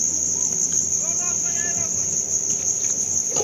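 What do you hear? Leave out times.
Crickets trilling steadily on one high pitch, with a handful of sharp knocks now and then.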